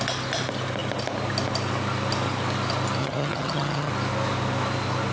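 A steady low hum with a few light glassy clicks scattered through it as a glass conical flask is swirled by hand under a burette during a titration.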